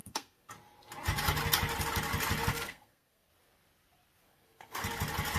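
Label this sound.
sewing machine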